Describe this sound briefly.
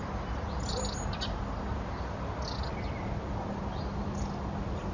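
Long-tailed tits calling: short, thin, high-pitched notes, often given in quick little rows of three or four. They sound over a steady low background rumble.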